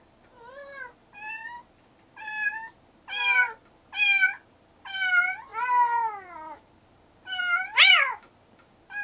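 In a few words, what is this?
cat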